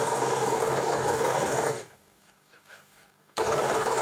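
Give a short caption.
Craftsman 22-inch scroll saw running with its blade cutting through a thin wooden workpiece: a steady mechanical drone.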